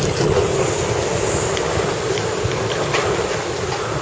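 Steady wind noise buffeting the microphone, with a few faint clicks.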